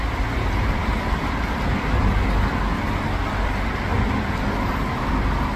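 Steady outdoor background noise with a strong low rumble, starting abruptly just after the beginning, with no distinct calls or splashes standing out.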